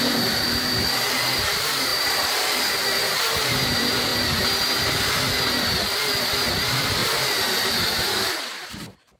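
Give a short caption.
Power drill spinning a wire-brush wheel against a rusty steel file, scrubbing the rust off the teeth.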